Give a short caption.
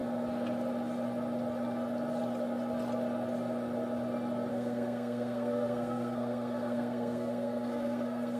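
Electric potter's wheel motor humming steadily, the wheelhead spinning at an even speed.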